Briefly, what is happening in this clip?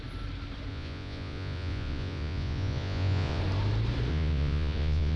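Wind buffeting an action camera's microphone while riding in road traffic.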